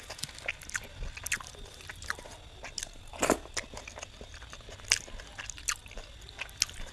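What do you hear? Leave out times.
Close-miked eating by hand: crisp bites into lettuce-wrapped rice and chewing, with frequent sharp crunches and wet squelches of fingers mixing rice into dal.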